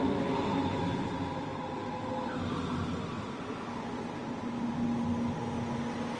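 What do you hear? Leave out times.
Electric S-Bahn commuter train pulling into the platform and rolling past close by: continuous running and rail noise with a motor whine that slowly falls in pitch as the train slows.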